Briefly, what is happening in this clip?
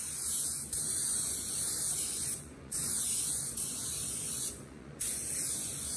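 Air spray gun set to 8 PSI spraying silver base coat in short passes.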